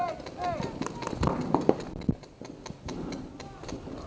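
Paintball markers firing, a quick string of sharp pops starting about a second in and lasting about a second.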